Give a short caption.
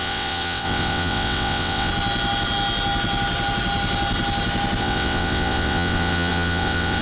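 CH-47 Chinook twin-rotor helicopter running.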